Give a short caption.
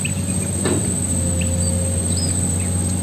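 Outdoor pond-side ambience: a steady high insect whine over a steady low hum.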